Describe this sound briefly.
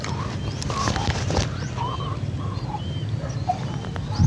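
Birds chirping.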